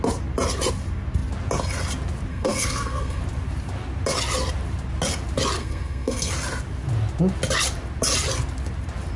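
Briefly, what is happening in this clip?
Spice-coated raw chicken pieces being mixed by hand in a stainless steel bowl: wet squishing and slapping of the meat, with irregular sharp clanks and knocks from the metal bowl.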